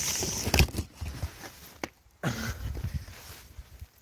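Cardboard box being opened by hand. A high scraping hiss stops early, a knock comes about a second in, and then there is quieter rustling and scraping of the cardboard flaps.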